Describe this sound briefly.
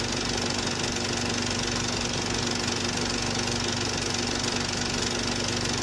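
Cine film projector running: a steady mechanical whirr with a low hum.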